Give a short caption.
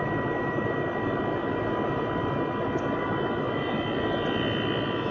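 Heat pump running in air-conditioning mode.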